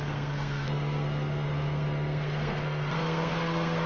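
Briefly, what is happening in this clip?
Snowmobile engine running at speed, a steady drone.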